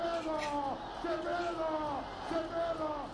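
A person's voice calling out in about four long, drawn-out cries, each falling in pitch at the end.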